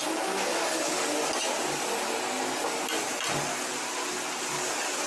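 Slotted metal spatula clicking and scraping on an iron tawa as pieces of chicken are turned, a few sharp clicks with the loudest pair about three seconds in, over a faint steady hiss.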